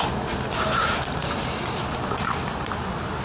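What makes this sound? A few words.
hand tools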